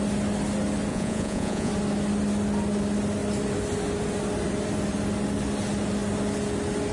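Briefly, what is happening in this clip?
Sugar-mill bagging and conveyor machinery running: a loud, steady mechanical din with a continuous low hum under it.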